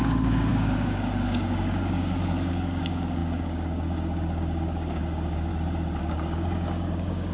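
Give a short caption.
Supercharged 6.2 L LT4 V8 of a Chevrolet Camaro ZL1 through a Borla ATAK NPP catback exhaust: a steady idle.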